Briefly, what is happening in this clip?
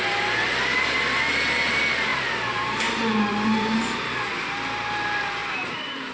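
Wheel loader's diesel engine running under load and revving up and down, with a whine that rises and falls along with the engine speed as it strains to pull a wrecked dump truck.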